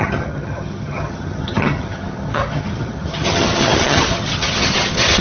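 A few scattered knocks and clatters, with a rustling hiss through the second half: things being handled and moved about in a kitchen.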